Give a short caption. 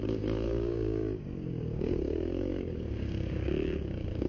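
A dirt bike's engine being ridden hard, its pitch rising and falling again and again as the throttle opens and closes and the rider shifts.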